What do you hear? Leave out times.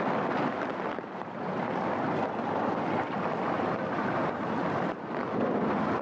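Heavy rain falling steadily, a dense even hiss.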